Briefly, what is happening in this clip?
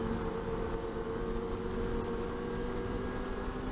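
Snowmobile engine running while riding, heard from the seat.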